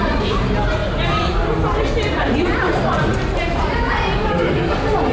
cologne, zoo, eingangsbereich
sonntag mittags am koelner zoo, besucherandrang, das klicken der ticketmaschinen, stimmengewirr, walkie talkie durchsagen, anweisungen
soundmap nrw - social ambiences - city scapes - topographic field recordings